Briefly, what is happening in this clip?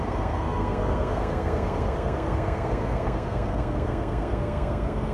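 Steady outdoor street noise with a low engine-like rumble, like distant road traffic.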